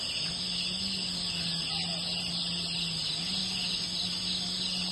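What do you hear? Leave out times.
Steady high-pitched chirring of insects in the forest.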